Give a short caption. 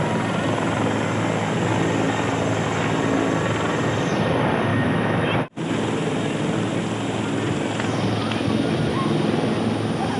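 Helicopter coming in to land, its rotor and engine noise loud and steady.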